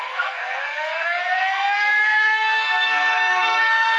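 Siren on a vintage police car winding up: a wail that starts low, rises over about a second and a half, then holds steady at a high pitch.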